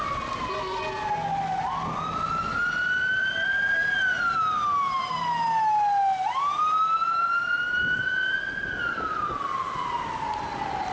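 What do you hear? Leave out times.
Traffic rumble.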